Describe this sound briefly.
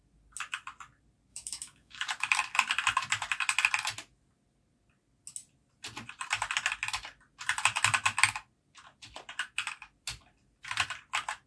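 Typing on a compact computer keyboard.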